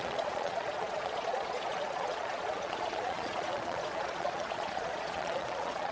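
Steady rush of gushing, splashing water, like a jet of water spouting up from the sea, easing off slightly near the end.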